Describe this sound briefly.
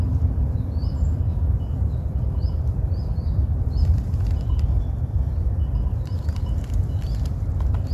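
Wind rumbling on the microphone with a low, steady buffeting.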